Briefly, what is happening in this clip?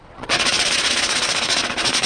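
Sandpaper on a hand sanding block rasping across cured body filler on a VW Beetle body panel, in quick back-and-forth strokes with a few short pauses. The filler is being block-sanded over a guide coat to show its high and low spots.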